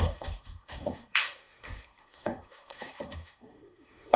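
Hands kneading oiled date paste for makroud filling in a bowl: irregular sticky squishes and pats as the paste is pressed and folded against the bowl's sides.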